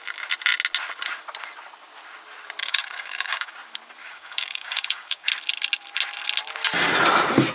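Scattered sharp clicks, taps and light scrapes of small screws and fingers handled on the bottom cover of a Panasonic Toughbook CF-31 laptop as the memory cover is screwed back on.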